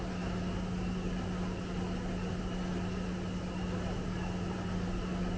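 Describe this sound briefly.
Factory machinery running steadily: a constant low hum with an even hiss over it.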